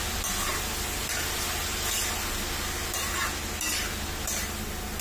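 Metal spatula scraping and knocking against a stainless steel kadai as sliced bottle gourd is stirred, a sharp stroke roughly every second, over a steady frying sizzle.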